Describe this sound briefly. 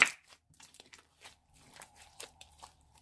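Clear slime with melted lipstick mixed in, being kneaded, squeezed and stretched by hand. It gives irregular wet crackles and pops.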